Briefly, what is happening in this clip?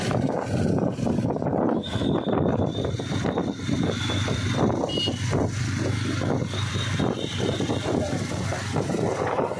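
A motorcycle riding along at a steady pace: engine and road noise, loud and continuous, with a thin high whine that comes and goes.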